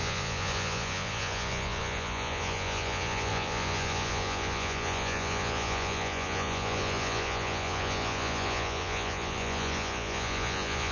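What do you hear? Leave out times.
Swaraj tractors' diesel engines running steadily under load as they pull sand-levelling blades through loose sand.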